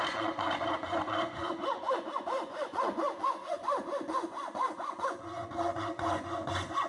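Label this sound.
coping saw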